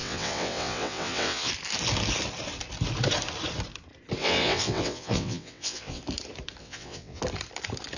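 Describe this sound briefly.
A small wrapper crinkling as it is handled and cut open with scissors, irregular rustling with a few sharper crackles.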